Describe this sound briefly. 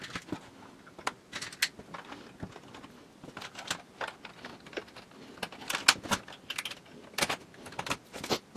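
A man sniffing through his nose again and again in short, irregular sniffs, like a sniffing rabbit, which he thinks may mean he is getting sick. Light clicks and rattles of wires and parts being handled come in between.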